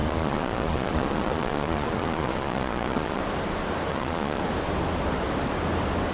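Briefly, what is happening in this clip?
Sea surf washing onto a beach as a steady rush, with wind rumbling on the microphone.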